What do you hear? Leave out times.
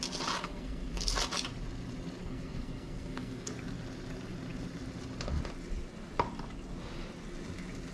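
Oil sizzling steadily in a frying pan.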